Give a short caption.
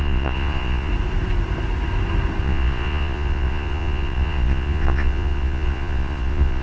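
Wind rushing over the camera microphone in flight under a tandem paraglider: a steady low rumble with a thin steady whistle over it and a couple of faint ticks.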